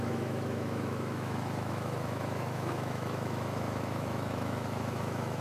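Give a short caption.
Small engine driving a meat and sambal grinder, running steadily with an even hum while a chili and peanut mixture is fed in and ground.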